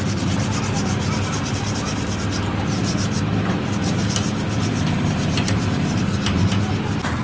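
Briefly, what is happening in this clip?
A brush scrubbing gearbox parts clean in kerosene.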